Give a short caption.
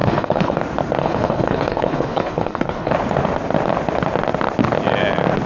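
Fireworks display: aerial shells bursting over ground fountains, a dense, unbroken run of bangs and crackling pops.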